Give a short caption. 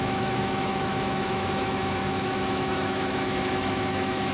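Mighty Viper VT-25B CNC turning centre powered up and running: a steady machine hum with several constant whining tones over a hiss.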